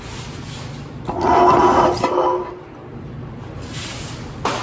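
Kitchenware clattering for about a second and a half, with some ringing, then a run of footsteps on a hard floor, about two to three steps a second.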